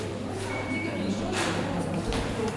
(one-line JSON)
{"title": "Namur, Belgique - CPAS reception", "date": "2016-04-19 11:10:00", "description": "The main reception of the CPAS. This is an office helping people who have financial difficulties.", "latitude": "50.45", "longitude": "4.87", "altitude": "80", "timezone": "Europe/Brussels"}